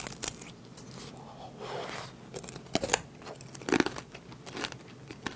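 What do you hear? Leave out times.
Close-miked chewing of sugar-glazed cherry-tomato tanghulu: the hard candy shell cracks and crunches between the teeth in irregular bites, with small crackles in between.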